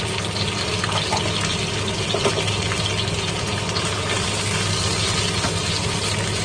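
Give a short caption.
Whole fish frying in hot oil in a nonstick pan, sizzling steadily, with a low steady hum underneath.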